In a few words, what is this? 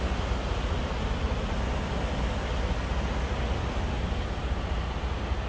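tire thumper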